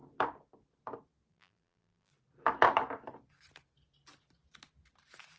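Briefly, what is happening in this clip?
A bar of soap's wrapper being torn open and crinkled by hand as the bar is unwrapped, in uneven bursts of crackling with short pauses.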